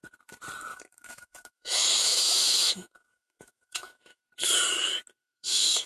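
A man lets out a loud, long, wheezing breath close to the microphone about one and a half seconds in, then two shorter breathy puffs near the end.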